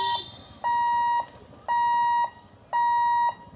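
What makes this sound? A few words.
level crossing alarm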